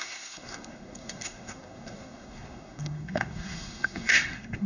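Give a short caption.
Meatballs sizzling as they fry in tomato sauce in a skillet, with a spoon stirring.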